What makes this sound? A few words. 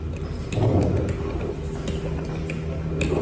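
tableware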